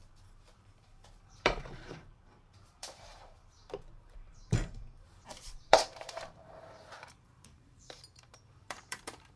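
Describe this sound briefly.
Small household objects being handled and set down on a wooden desk: a run of irregular knocks, clinks and taps.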